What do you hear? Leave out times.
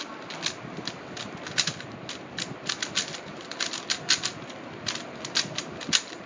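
Plastic 3x3 speed cube clicking and clacking as its layers are turned fast during a timed solve.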